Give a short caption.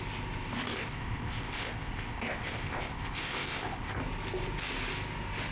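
Clear plastic wrapping crinkling and rustling in irregular bursts as it is pulled off a padded tricycle seat.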